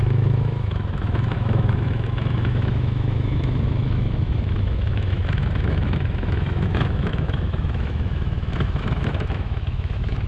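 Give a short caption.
Small motorcycle engine running while being ridden, heard from the bike itself; the engine note rises and falls as the rider changes speed.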